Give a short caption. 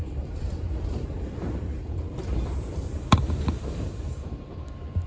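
Former Tokyu 7000-series electric train heard from inside the car: a low running rumble that fades as the train slows on its approach to a station.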